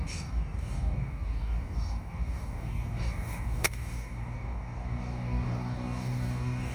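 A single crisp click of a wedge striking a golf ball off the grass on a flop shot, about halfway through, over a steady low rumble.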